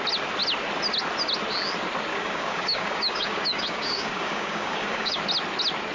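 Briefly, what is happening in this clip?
Mountain stream running over rocks, a steady rush of water.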